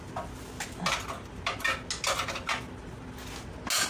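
Metal clinks and knocks from a small gasoline generator engine and hand tools being handled during teardown: a run of short clinks, then a louder clank near the end.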